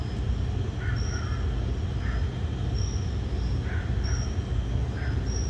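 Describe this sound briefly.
Flames of a paraffin-wax citronella firepit burning with a steady low rumble.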